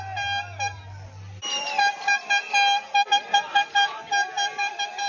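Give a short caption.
Spectators' air horns blown over and over in short, rapid blasts on one steady pitch, over a crowd shouting and cheering.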